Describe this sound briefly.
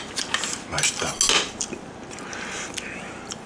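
Close-up eating sounds: chewing.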